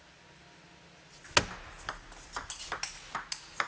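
Table tennis rally: the celluloid ball clicks sharply off rackets and the table. The first and loudest click comes about one and a half seconds in, followed by a quick run of clicks a few per second.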